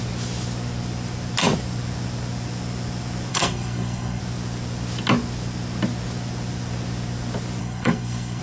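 Sharp clicks of the lever switches and buttons on a Precision Series 612 vacuum-tube tester being worked during a tube test, about five clicks one to two seconds apart, over a steady low electrical hum.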